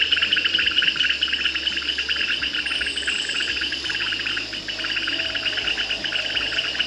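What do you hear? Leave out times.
A dense, steady chorus of insects, a fine pulsing trill.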